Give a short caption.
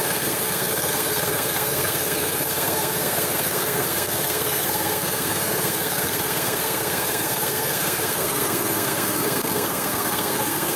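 Jiangdong 8 hp single-cylinder diesel engine running steadily, belt-driving a coffee grinder that is grinding dried coffee cherries.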